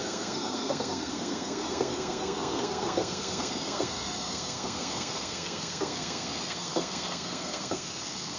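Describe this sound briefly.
Steam locomotive hissing steadily.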